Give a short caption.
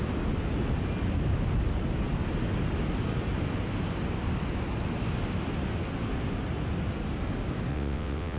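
Heavy ocean surf breaking in a steady rush of noise.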